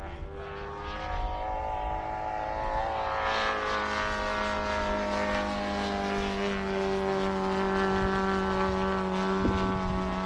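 Radio-controlled model airplane's engine and propeller running steadily. Its pitch shifts about three and a half seconds in and then holds, as a second steady tone joins it.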